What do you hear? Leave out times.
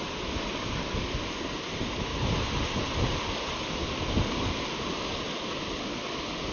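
Steady rush of water spilling over two small stone waterfalls into a pond, with wind buffeting the microphone in low gusts.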